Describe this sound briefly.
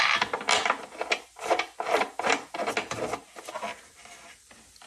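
Plastic overhead speaker console scraping, rubbing and clicking against a UTV's steel roof as it is pushed into place and its bolts are threaded on by hand.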